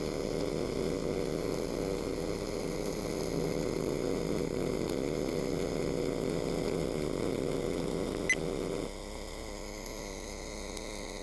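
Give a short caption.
Steady hum and hiss of STT short-circuit wire-feed arc welding on a downhill root pass.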